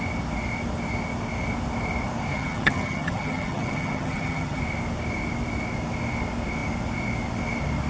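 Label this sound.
cricket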